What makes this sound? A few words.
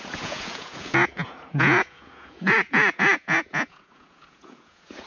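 duck call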